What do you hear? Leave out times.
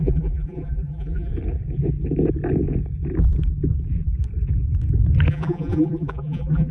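Underwater audio from a camera held beneath the surface while snorkeling: a steady muffled low rumble of water moving around the camera, with frequent short clicks and knocks.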